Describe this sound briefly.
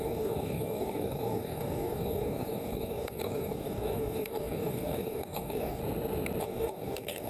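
Steady rushing of wind and tyre noise from a road bicycle at speed, picked up by a handlebar-mounted camera, with a few scattered ticks from bumps in the road.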